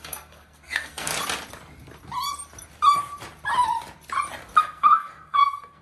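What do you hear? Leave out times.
Small curly-coated dog whining and whimpering in excited greeting.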